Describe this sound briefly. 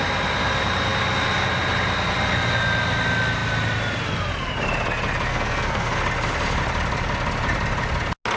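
Detroit Diesel Series 60 12.7-litre six-cylinder diesel in a 1999 Freightliner Century Class semi truck running.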